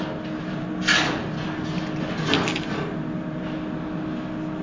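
Steady hum of restaurant kitchen equipment, with two brief handling noises about a second in and again about two and a half seconds in.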